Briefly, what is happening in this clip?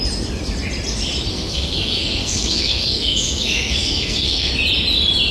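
Many small birds chirping and singing at once, a dense continuous chorus over a low steady background noise.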